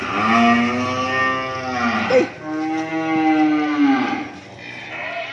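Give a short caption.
A cow mooing: two long moos, one after the other.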